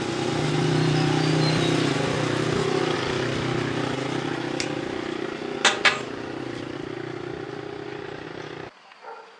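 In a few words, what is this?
vehicle engine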